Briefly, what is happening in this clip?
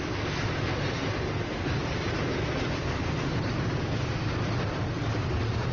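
Double-stack intermodal freight train's loaded well cars rolling past steadily, a continuous low rumble of wheels on rail with many small clicks and clacks throughout.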